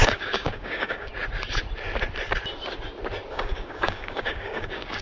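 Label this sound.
footsteps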